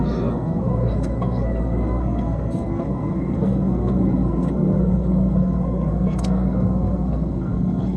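Steady low rumble of a motor vehicle, with an engine hum that grows louder from about halfway through. A few faint, short high chirps sound over it.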